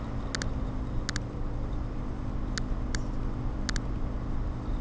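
Computer mouse button clicks: about five short sharp clicks, most as quick double clicks, over a low steady hum.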